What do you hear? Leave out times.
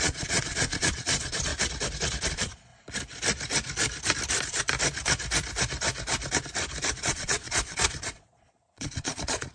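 A carrot being grated on a stainless steel grater.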